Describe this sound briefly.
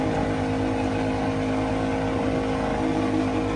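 Outboard motor running at steady high throttle, driving the boat along at speed; its pitch holds even throughout.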